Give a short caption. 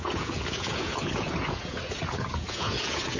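Several puppies eating raw chicken: a busy, continuous run of chewing and small clicking noises.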